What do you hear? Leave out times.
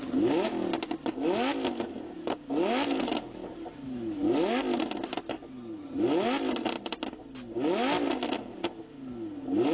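Lamborghini Huracán LP610-4's naturally aspirated V10 being free-revved through an Fi Exhaust valvetronic catback exhaust.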